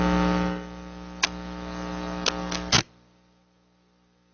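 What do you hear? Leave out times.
Electrical mains hum and crackling static from an audio line or microphone feed.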